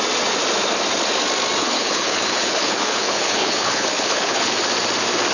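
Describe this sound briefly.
Eurocopter AS555 Fennec helicopter starting up on the ground.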